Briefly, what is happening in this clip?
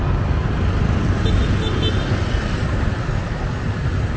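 Road traffic.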